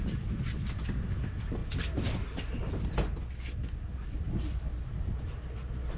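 Steady low drone of a large fishing boat's machinery, with irregular clicks and knocks of tackle and gear handled at the rail.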